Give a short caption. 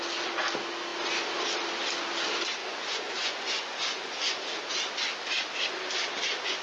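A spoon spreading moist poppy seed filling over rolled-out dough.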